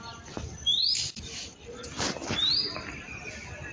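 Parakeets calling: about three short, shrill, upward-sliding screeches, the loudest about a second in.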